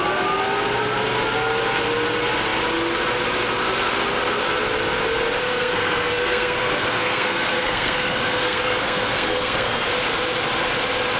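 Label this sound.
air dryer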